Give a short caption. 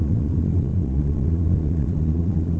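Cabin noise inside a Boeing 737 airliner on final approach.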